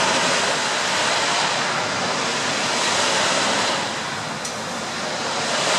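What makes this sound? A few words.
ocean waves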